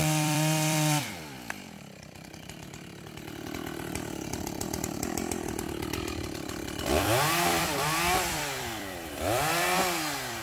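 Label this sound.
chainsaw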